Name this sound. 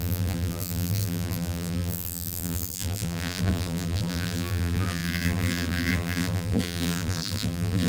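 oil pastel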